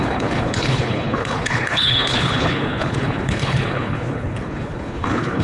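Echoing gym sounds: scattered sharp smacks of balls bouncing on a hardwood court floor, and a short sneaker squeak about one and a half seconds in.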